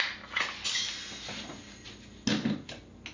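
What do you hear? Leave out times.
Handling noise on a plywood workbench: a string of separate clicks, knocks and clacks as a battery is fitted to the cordless compressor and a nailer is picked up and set down.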